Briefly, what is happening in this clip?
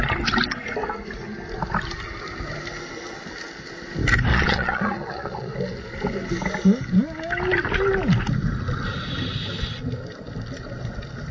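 Scuba regulator breathing underwater.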